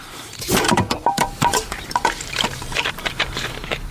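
A plastic soda bottle is picked up and its screw cap twisted open. It makes a quick run of sharp plastic clicks and crackles, with a brief squeak, then a few scattered clicks.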